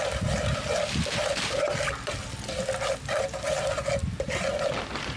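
A spatula stirring and scraping chopped aromatics frying in a non-stick frying pan: repeated scrapes and light knocks against the pan over a sizzle of hot oil.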